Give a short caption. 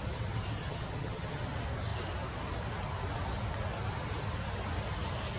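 Forest ambience: a steady high-pitched insect drone, with many short chirps sweeping down in pitch scattered over it, typical of small birds calling, above a low even background rumble.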